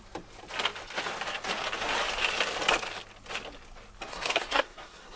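A fish being handled inside a plastic cooler: irregular rustling and scraping with small knocks.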